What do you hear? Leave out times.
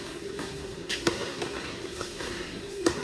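Tennis rally on an indoor court.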